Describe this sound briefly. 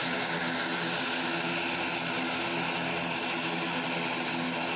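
Twin Pratt & Whitney Canada PW127 turboprops of an ATR 42-600 running at taxi power, six-blade propellers turning: a steady propeller hum with a thin high turbine whine over it.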